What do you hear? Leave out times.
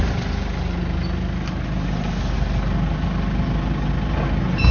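Mitsubishi Clasidia 30 forklift running as it manoeuvres.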